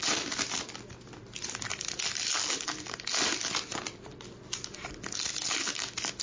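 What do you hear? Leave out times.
Foil trading-card pack wrappers being torn open and crinkled by hand, one pack after another, in repeated crackling bursts with short pauses between them.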